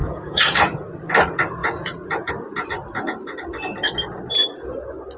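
Metal clicks and clinks from a motorcycle rear shock absorber being worked in a clamp-type spring compressor: two louder knocks, then a quick run of light ticks, then two short ringing metal clinks about two thirds of the way through.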